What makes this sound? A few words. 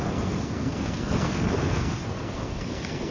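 wind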